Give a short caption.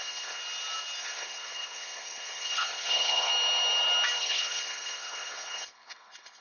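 Table saw running with a high steady whine while thin wooden strips are ripped.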